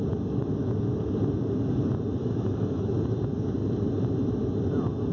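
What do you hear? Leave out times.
Steady low drone of the ATR 72-600's two Pratt & Whitney PW127 turboprop engines and propellers, heard inside the passenger cabin during the climb after takeoff.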